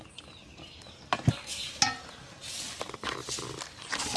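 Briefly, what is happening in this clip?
Chickens clucking and a rooster crowing.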